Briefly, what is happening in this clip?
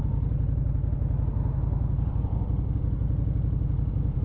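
Motorcycle engine running steadily at low speed through a turn.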